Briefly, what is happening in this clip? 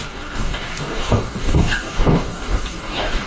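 Heavy footsteps stomping overhead from the apartment upstairs: irregular deep thuds with a few sharper knocks and clicks.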